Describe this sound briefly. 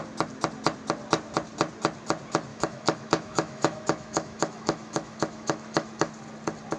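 Kitchen knife finely chopping a red onion on a plastic cutting board.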